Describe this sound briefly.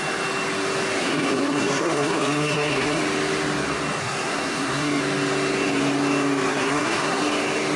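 Hoover Windtunnel Anniversary Edition bagless upright vacuum (U5786-900) with a 12 amp motor, running with a loud, whiny, high-pitched motor sound.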